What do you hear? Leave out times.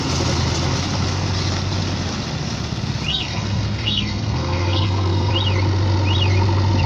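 JCB 3DX backhoe loader's diesel engine running at work, its revs rising and falling several times.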